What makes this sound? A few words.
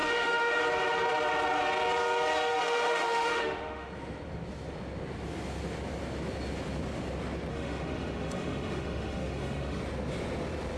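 train horn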